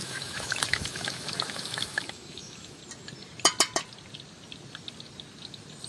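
Herb frittata (kookoo sabzi) patties frying in oil: irregular sizzle and crackle that dies down about one and a half seconds in. A little later, three quick clinks of a utensil against the frying pan.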